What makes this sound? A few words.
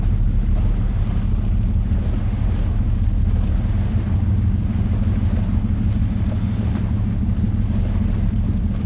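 boat motor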